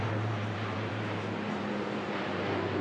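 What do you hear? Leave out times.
Luxair Bombardier Q400 turboprop at takeoff power as it lifts off and climbs away: a steady, low propeller drone from its Pratt & Whitney PW150A engines and six-blade propellers over a rushing engine noise.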